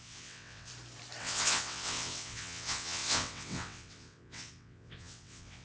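Rustling and crinkling of a large diamond-painting canvas and its plastic cover film as it is shifted on a table, in a few irregular swells, over a steady low hum.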